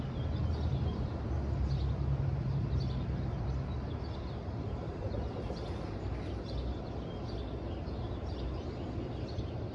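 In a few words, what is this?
engine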